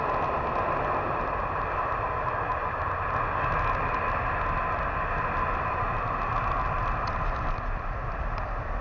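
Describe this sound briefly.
Passenger train passing close by a station platform at speed: a loud steady rush and rumble of wheels on rail, with a deep low rumble as it comes in and the rush peaking as the cars sweep past.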